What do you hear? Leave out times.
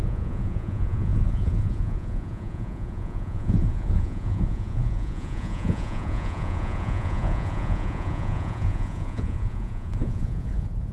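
Car being driven, heard from inside the cabin: a steady low engine and tyre rumble.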